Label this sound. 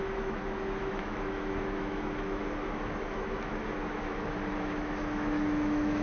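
wind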